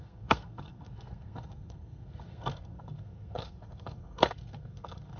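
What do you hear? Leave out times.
Bottom cover of a Lenovo ThinkPad X1 Carbon Gen 9 laptop being pried off with a suction cup: sharp snaps as the cover's clips release.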